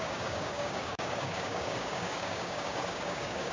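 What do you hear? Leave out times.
A steady, even rushing noise with no rhythm or clear pitch.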